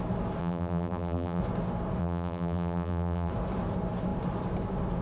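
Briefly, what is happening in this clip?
Steady low background hum with a constant drone and no change over its length: room or equipment noise such as an air conditioner or fan.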